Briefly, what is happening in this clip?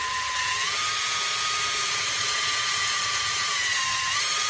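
Cordless drill running steadily as it bores a hole through a small piece of dry, weathered timber held in a vice. Its whine steps up and down in pitch several times as the load changes.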